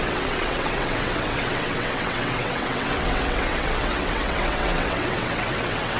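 Methalox liquid rocket engine firing at steady thrust in a static hot-fire test: an even, unbroken rushing noise with a faint low hum underneath.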